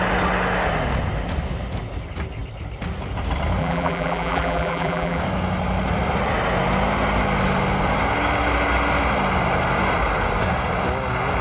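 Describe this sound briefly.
GAZ Egerь off-road truck's diesel engine running, its revs rising and falling, over a dense noisy rumble.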